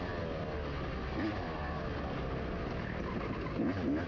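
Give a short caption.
Off-road racing engine revving up and down over and over.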